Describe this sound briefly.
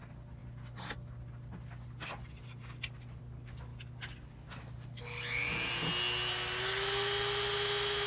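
Handheld rotary tool with a cutoff wheel spinning up to a high whine and cutting a plastic part.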